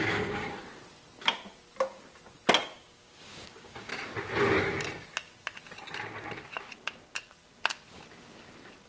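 Handling noises from an iVac plastic power-sensor housing being worked by hand: rustling, with a few sharp plastic clicks and knocks scattered through.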